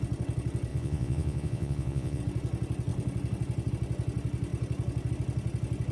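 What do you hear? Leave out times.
Small boat's engine running steadily under way, with a fast even chugging pulse.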